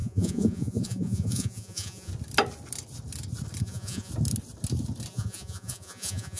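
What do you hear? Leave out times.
Ratchet wrench clicking in quick, uneven runs as the brake hose bracket bolt is tightened.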